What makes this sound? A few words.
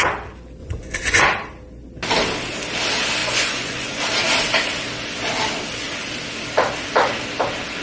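knife chopping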